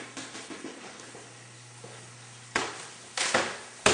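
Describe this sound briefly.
Footsteps going down a staircase.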